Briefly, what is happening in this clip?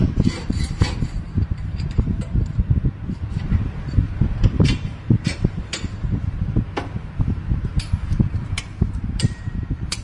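Steel leaf-spring leaves and metal parts clinking and knocking as they are handled and set in place: irregular sharp metallic clinks and knocks.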